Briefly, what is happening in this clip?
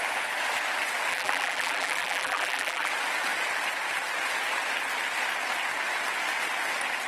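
Audience applauding.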